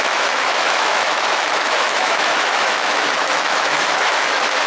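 Steady rain falling, an even hiss that does not rise or fall.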